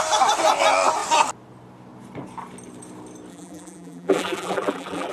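Water splashing as a patio chair lands in a swimming pool, with people laughing, cutting off suddenly about a second in. After a quiet stretch with a faint hum, a new burst of noise starts about three and a half seconds in.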